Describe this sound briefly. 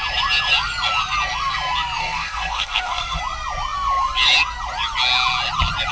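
Several emergency vehicle sirens sounding at once.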